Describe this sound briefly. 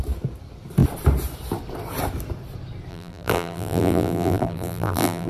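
A cardboard shipping box being handled and opened by hand: a run of sharp taps, knocks and scraping, rustling cardboard as the flaps are pulled open.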